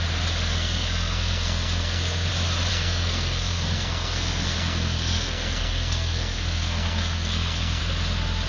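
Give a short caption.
Boat engine running steadily under way while trolling, a constant low drone under the rush of wake and wind.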